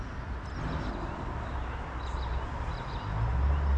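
Outdoor riverside ambience: a low steady rumble that swells about three seconds in, with faint short bird chirps over it.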